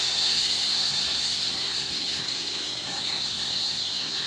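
ATTOP X-Pack 10 mini quadcopter drone in flight, its small propellers giving a steady high-pitched whine that wavers slightly in pitch as it manoeuvres.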